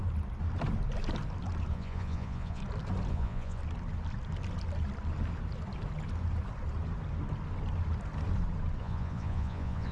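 Water washing and splashing along the hull of a Jackson Kayak Bite FD pedal-drive kayak under way, over a steady low rumble, with a couple of light knocks about half a second in.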